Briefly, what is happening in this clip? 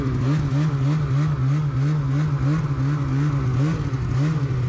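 Snowmobile engine running at high revs, around 8000 rpm.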